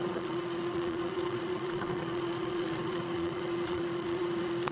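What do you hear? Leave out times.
Steady droning cabin noise of an Airbus A321 taxiing, heard from inside the cabin: an even rush of engine and air noise with one strong, steady hum.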